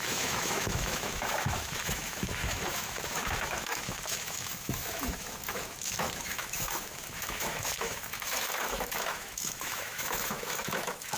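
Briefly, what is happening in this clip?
Irregular crunching and scraping of sand and gravel, with scattered sharp knocks of stone, as the ground is walked over and worked with shovels; voices talk now and then.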